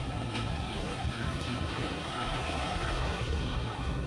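City street ambience: a steady low rumble of distant traffic, with a few faint clicks.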